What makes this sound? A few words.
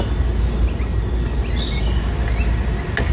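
gate latch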